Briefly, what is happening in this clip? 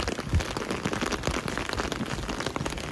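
Steady rain falling, a dense patter of many drops with individual drops ticking sharply.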